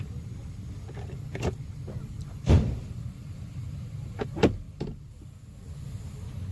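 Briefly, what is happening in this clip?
Hard plastic clicks and knocks as a cabin air filter is slid into and seated in its housing behind the glovebox: several sharp knocks.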